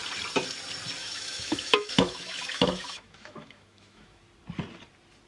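Kitchen tap running with dishes clinking and knocking as they are rinsed and handled. The water shuts off about three seconds in, and a few quieter knocks of dishes follow.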